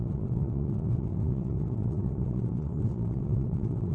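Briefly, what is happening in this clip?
Steady low drone of an Airbus A330's jet engines and rushing airflow, heard inside the passenger cabin during the climb after takeoff.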